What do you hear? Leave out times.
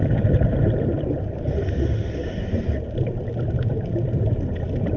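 Underwater sound picked up through a dive camera.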